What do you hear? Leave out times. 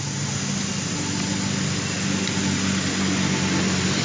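A steady, low mechanical hum, like a distant engine running, with a few faint clicks.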